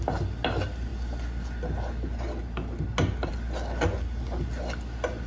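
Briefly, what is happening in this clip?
Wooden spatula stirring and scraping thick masala in a small saucepan, with irregular clicks and scrapes against the pan's sides and bottom.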